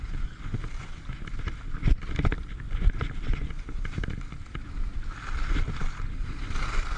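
Skis sliding and scraping over packed snow at speed, with a steady low rumble of wind and body movement on a chest-mounted camera and frequent small knocks as the skis run over bumps.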